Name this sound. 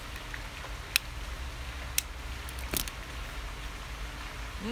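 ambient noise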